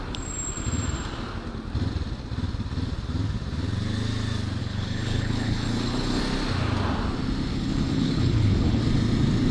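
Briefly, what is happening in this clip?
Honda CL500's parallel-twin engine running while the bike is ridden.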